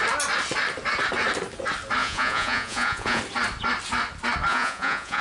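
Domestic waterfowl calling in a fast, even run of short calls, about four a second.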